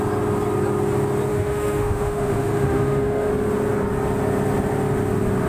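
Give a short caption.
Speedboat engine running steadily at speed, one constant drone over the rush of the wake.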